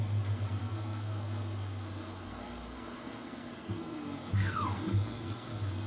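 Flsun V400 delta 3D printer's stepper motors running: a steady low hum that fades after a couple of seconds, then, about four and a half seconds in, a sharp click and a quick move with a whine falling in pitch as the print head travels in over the bed.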